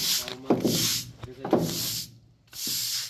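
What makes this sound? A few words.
footsteps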